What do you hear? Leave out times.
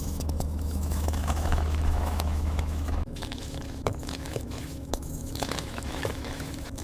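Fingers crushing and crumbling soft reformed, dyed gym chalk in a bed of chalk powder: a dense run of soft crunches and crackles.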